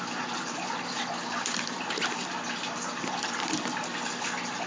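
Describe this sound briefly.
Plastic wrapping and foam packing rustling and crinkling as they are handled, with scattered sharp crackles.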